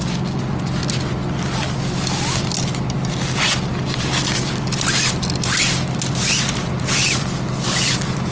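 Race-gate pole being pushed through the sleeve of a nylon fabric gate banner: a run of short, irregular scraping swishes of pole on fabric.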